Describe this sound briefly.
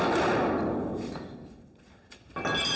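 Angle grinder grinding steel sheet metal.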